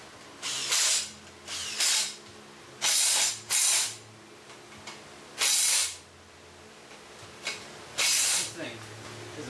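Cordless power tool run in about eight short bursts of roughly half a second each on the flex plate bolts of a GM LS V8. The bolts are well worn from repeated impacting.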